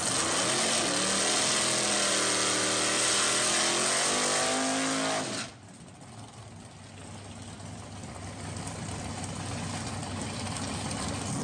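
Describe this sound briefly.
A drag-race G-body Chevrolet Monte Carlo's engine revving hard, its pitch swinging up and down.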